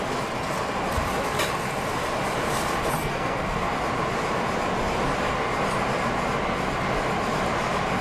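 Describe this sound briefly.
Steady rushing background noise of a commercial kitchen.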